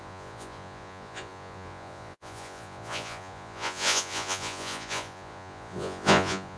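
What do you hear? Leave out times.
Kitchen handling at the stove over a low steady hum: a run of small clicks and rattles.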